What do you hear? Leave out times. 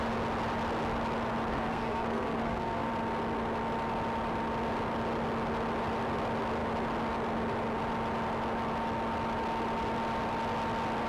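ParkZone F-27C Stryker foam flying wing's electric motor and pusher propeller running at a steady pitch, heard from the onboard camera as a loud, constant hum under an even rush of air noise.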